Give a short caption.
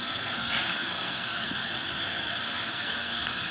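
Steady hiss of a steel saucepan of water boiling on a lit gas burner.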